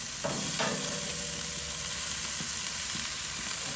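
Swordfish, shrimp, pineapple and sweet potato sizzling steadily on a hot gas grill. A metal spatula briefly scrapes and clinks against the grill about half a second in, as the sweet potato wedges are turned.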